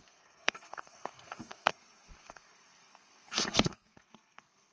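A scatter of sharp clicks and taps, then a louder, short double burst of noise a little after three and a half seconds in.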